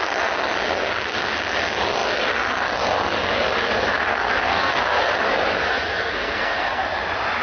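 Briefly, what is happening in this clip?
Mitsubishi F-2 fighter's F110 turbofan jet engine.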